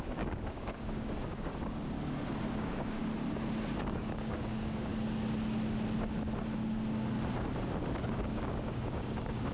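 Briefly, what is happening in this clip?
Twin outboard motors on a center-console boat running at cruising speed: a steady drone with wind and water rush.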